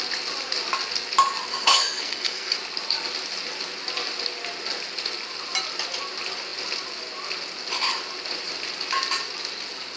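Sliced onions frying in hot oil in a metal kadai, a steady sizzle, with two sharp clinks about a second in.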